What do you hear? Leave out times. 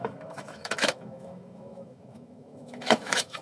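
Clicks and knocks of a plastic game-console casing being handled, turned over and set down: about eight sharp taps.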